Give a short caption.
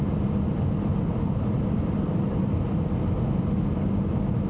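Cabin noise of an Airbus A319 on final approach: the steady, loud rumble of the engines and airflow heard from a seat by the wing, deep and even, with a low hum that holds steady.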